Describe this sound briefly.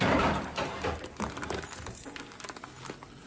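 Dry brown rice poured scoop by scoop from a measuring cup into the stainless steel inner pot of an electric pressure cooker: a series of short separate pattering pours of grains hitting the metal.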